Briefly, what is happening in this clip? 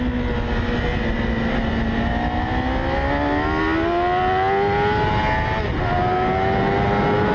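A 600 cc inline-four sport bike engine heard from on board, pulling hard up through the gears, its pitch climbing and dropping sharply at each upshift.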